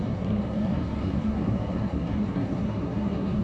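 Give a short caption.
Caterpillar C13 ACERT diesel engine of a NABI 416.15 transit bus, heard from on board, running steadily at idle.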